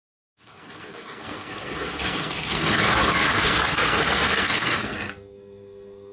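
Prewar Lionel O gauge electric toy train running on tinplate track, its metallic clatter and motor growing louder as it approaches, then cutting off suddenly about five seconds in as the 82N automatic semaphore's built-in train-stop cuts the power and halts it. A steady hum remains after it stops.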